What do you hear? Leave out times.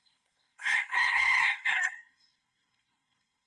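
A decoy red junglefowl rooster crowing.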